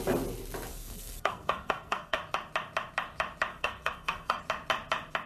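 Kitchen knife chopping green melon on a wooden cutting board: quick, even strokes at about five a second, starting about one and a half seconds in.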